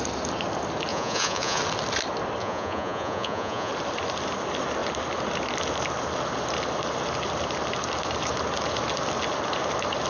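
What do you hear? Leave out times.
Food sizzling on the griddle plate of a 2-in-1 electric hotpot and grill cooker.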